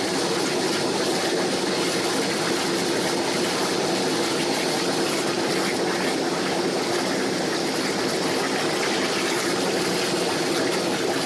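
Bathtub spa air blower running steadily, forcing air through a PVC pipe into a bucket of water that bubbles and churns vigorously.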